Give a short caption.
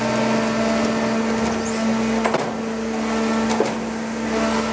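Automatic continuous-feed scrap metal baler running, its hydraulic power unit giving a steady hum.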